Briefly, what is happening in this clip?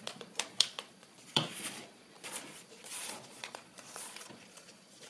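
Kraft paper rustling and crackling as a concertina-folded strip is pulled open, pressed together and creased by hand, with many irregular sharp crackles.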